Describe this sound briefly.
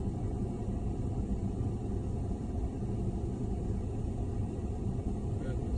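Car engine idling in park, heard from inside the cabin as a steady low rumble with a constant hum. Faint voices come and go over it.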